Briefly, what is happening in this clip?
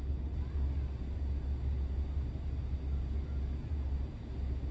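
Steady cabin noise of a CRJ900 airliner descending on final approach: a low rumble of air and tail-mounted CF34 turbofans, with a faint steady high whine.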